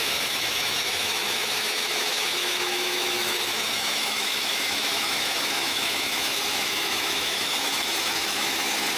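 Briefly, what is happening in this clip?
Portable jobsite table saw running and cutting an OSB subfloor panel, a loud steady noise.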